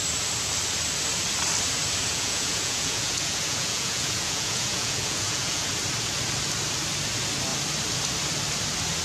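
Steady background hiss with a low hum underneath and no distinct events.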